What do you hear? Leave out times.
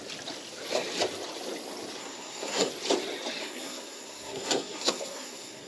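Water slapping and sloshing against the hull of a small drifting boat, with wind on the microphone and scattered sharp knocks and splashes.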